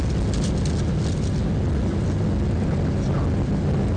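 Loud, steady low rumble inside the cabin of a Boeing 777-300ER landing.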